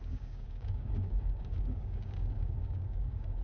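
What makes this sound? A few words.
car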